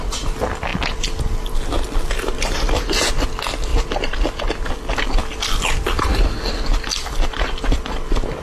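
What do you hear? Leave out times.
Close-miked mouth sounds of a person eating rolled flatbread wraps (guozi bing) filled with shredded vegetables: repeated crisp bites and wet chewing, picked up by a lapel microphone. A faint steady hum runs underneath.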